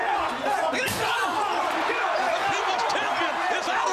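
Several men shouting over each other during a scuffle, with one loud slam about a second in as a body is thrown into metal lockers.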